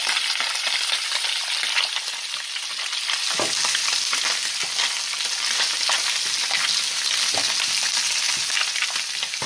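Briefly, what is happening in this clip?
Mackerel fillets frying in oil in a pan, a steady sizzle thick with crackles.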